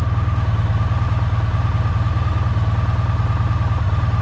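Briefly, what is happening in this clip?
Motorcycle engine idling steadily with the bike at a standstill.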